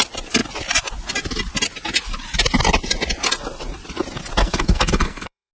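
Irregular clicks, taps and knocks of a windscreen cab-blind rail and its fittings being handled and pushed into place at the windscreen pillar inside the van cab. The sound drops out briefly a little over two-thirds of the way through.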